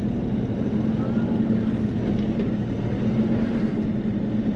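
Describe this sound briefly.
Bobcat E42 mini excavator's diesel engine and hydraulics running steadily, heard from inside the operator's cab, with an even hum.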